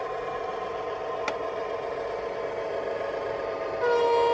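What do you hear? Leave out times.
Sound-equipped (DCC) model of an Irish Rail A class diesel locomotive, its onboard decoder playing a steady diesel engine run through the model's small speaker.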